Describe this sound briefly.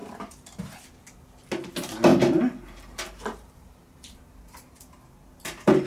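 Cameras, one a Chinon SLR, being lifted out of a cardboard box and set down on a wooden tabletop: a few short clunks and knocks with handling rustle between them.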